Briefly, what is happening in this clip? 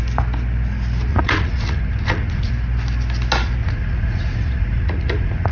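Scattered small clicks and ticks of a precision screwdriver turning out the tiny screws of a laptop's rear vent cover, at irregular intervals over a steady low hum.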